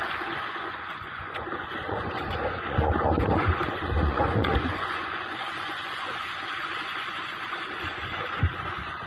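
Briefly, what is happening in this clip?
Rough water rushing and splashing along a sea kayak's hull and paddle as it surfs a tide race.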